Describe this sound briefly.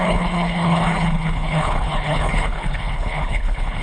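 Suzuki GSX-R1000's inline-four engine on track, its revs slowly climbing and falling through the lap.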